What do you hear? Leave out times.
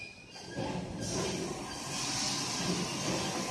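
5-gallon (19 L) water bottle filling line running: steady machine clatter with high tones coming and going.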